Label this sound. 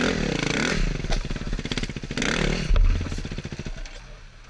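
dirt bike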